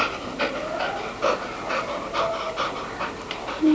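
A black dog panting, about three quick breaths a second, while being petted. A steady held hum-like tone starts near the end and is louder than the panting.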